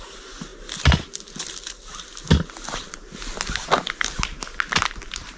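Crinkling and rustling of things being handled, with a few sharp knocks, the loudest about a second and a quarter in, and a run of small clicks later on.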